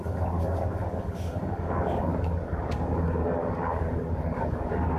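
A steady low mechanical hum runs throughout, with a single sharp click about three seconds in.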